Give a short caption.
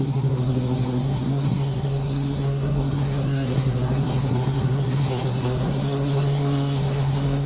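Gravely stand-on mower's engine running steadily while it cuts grass, a constant low hum with no change in pitch.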